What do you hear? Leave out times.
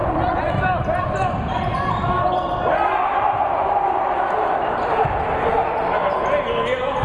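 Indoor basketball play.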